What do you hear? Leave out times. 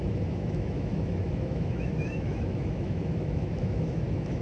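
Steady roar of an Airbus A320-family jet airliner heard from inside the cabin at a window seat: engine and airflow noise during the low descent on approach to landing.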